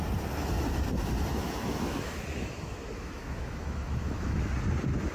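Wind buffeting the microphone on a moving lake ferry, over the rush of the churning wake, with gusts swelling about a second in and again near the end. The higher hiss falls away about two and a half seconds in.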